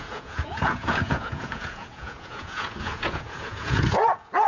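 A dog nosing a rubber ball about on a wooden deck, with scuffs and knocks of ball and paws on the boards, then two short, high-pitched yelps from the dog near the end.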